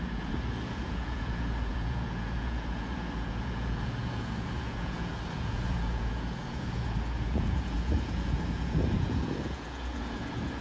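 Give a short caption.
Train at a station platform: a steady low rumble with faint held whining tones, growing gradually louder.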